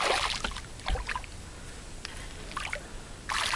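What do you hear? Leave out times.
Hooked bass splashing at the surface beside the boat as it is reeled in.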